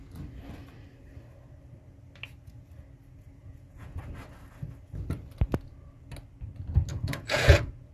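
Light rubbing and small clicks as a blind's plastic string tensioner and its cord are handled. Near the end, a cordless drill-driver runs in a few short, loud bursts, driving a screw through the tensioner into the wooden window trim.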